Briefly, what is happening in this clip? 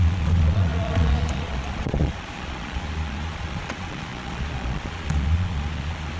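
Basketball being dribbled and bounced on a wooden sports-hall floor during a game, with sneakers squeaking and players calling out.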